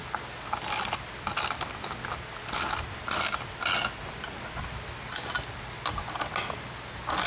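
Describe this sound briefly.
Hand socket ratchet tightening bolts, its pawl clicking on the back-swings.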